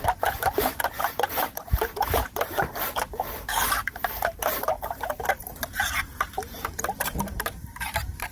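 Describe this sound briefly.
A spoon beating eggs in a small aluminium bowl.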